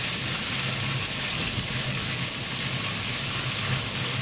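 Wet water spinach sizzling steadily in hot oil in a frying pan, just after the greens go in, with a steady low hum underneath.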